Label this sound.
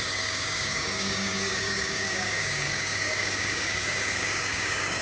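compressed air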